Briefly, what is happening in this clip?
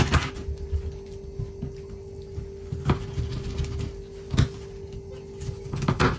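Knife cutting up a raw whole chicken on a wooden cutting board: irregular sawing and scraping through meat and joints, with sharp knocks of the blade on the board.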